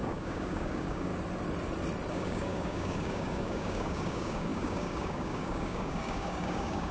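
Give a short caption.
Steady engine drone and road noise while moving at speed behind a coach bus, with heavy wind buffeting the microphone.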